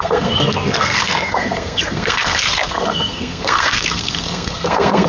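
Wooden paddle strokes dipping into and pulling through calm lake water, a soft swish and splash about every second and a half.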